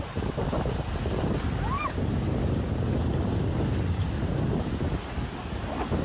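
Ocean surf washing in at the water's edge, with heavy wind rumbling on the microphone. A short high rising-and-falling call sounds about one and a half seconds in.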